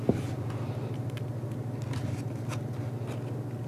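Steady low room hum through the lectern microphone, with a soft thump just after the start and a few faint paper rustles of book pages being turned.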